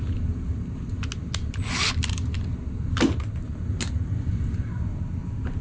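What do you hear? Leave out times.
Metal tool bits clicking and clinking as a nut-driver extension is pulled from a cordless right-angle drill and tools are handled.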